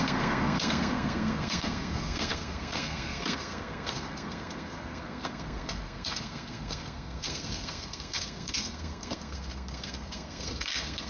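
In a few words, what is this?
broken glass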